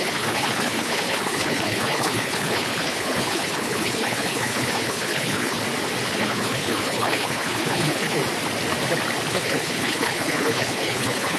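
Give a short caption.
River water flowing, a steady even rush with no breaks.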